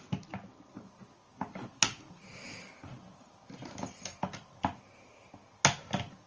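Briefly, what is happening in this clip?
Plastic K'nex rods and connectors clicking and rattling as they are handled and snapped together.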